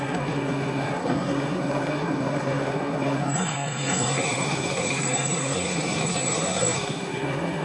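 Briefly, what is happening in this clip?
Steady low hum of a fishing boat's engine running.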